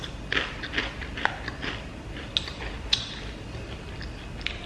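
Thick, ridged Chitato potato chip being chewed with the mouth close to the microphone: a run of irregular crisp crunches, with a couple of sharper cracks about two and a half and three seconds in.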